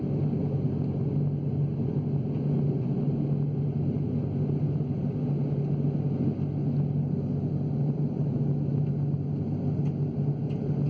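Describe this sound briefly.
Steady cabin noise inside a jet airliner taxiing: an even, low mechanical hum with a few steady droning tones.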